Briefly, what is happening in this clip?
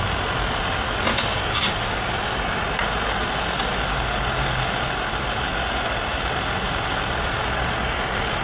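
A steady background hum with a few short sharp clicks, light taps of metal on metal as the pierced brass lantern panel is handled and worked with a soldering iron.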